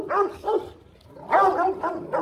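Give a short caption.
Rottweiler barking: deep, aggressive threat barks in several loud bouts.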